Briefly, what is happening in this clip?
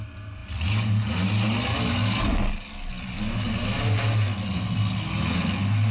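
Demolition derby car's engine running hard and revving up and down, heard from inside its stripped-out cabin.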